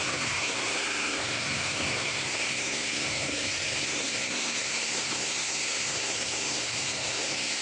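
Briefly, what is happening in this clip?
Waterfall: a steady rush of falling water.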